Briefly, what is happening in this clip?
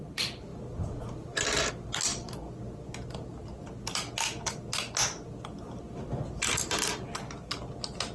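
Small plastic Lego pieces clicking and clattering as they are picked through and pressed together, with a few short rustles.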